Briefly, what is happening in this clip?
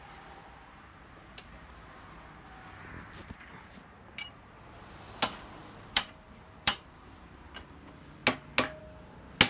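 Hammer blows on a steel chisel held in locking pliers against a CV joint on a drive axle clamped in a vise, trying to drive the joint off the shaft.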